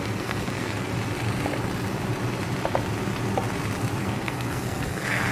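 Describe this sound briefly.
Raw chicken breasts sizzling in melted butter on a hot flat-top griddle: a steady sizzle with a few faint clicks.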